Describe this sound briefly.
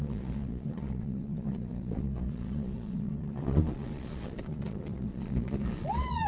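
Motorboat under way: its engine runs with a steady hum under the rush of wind and water, and the hull thuds on the waves a few times.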